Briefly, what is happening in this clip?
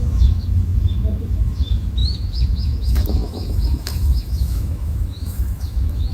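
Outdoor garden ambience.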